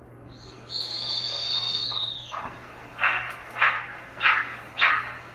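An owl calling: one long, high, wavering call, then five short calls about two a second.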